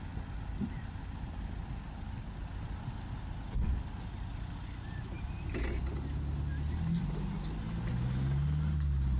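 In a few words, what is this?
boat engine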